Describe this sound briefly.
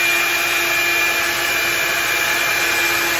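Bed Head Blow Out Freak hot-air volume brush running on its high setting against the hair.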